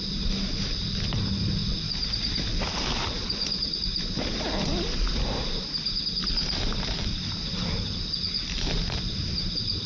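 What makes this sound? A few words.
insects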